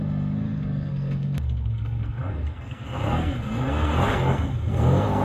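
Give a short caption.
Trophy truck engines revving hard as the race trucks pass at speed, the engine pitch rising and falling through throttle and gear changes.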